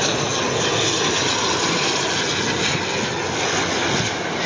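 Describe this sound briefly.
Aer Lingus Regional ATR 72 turboprop airliner on final approach with gear down, its two turboprop engines and propellers running in a steady, full rush of sound as it passes close by.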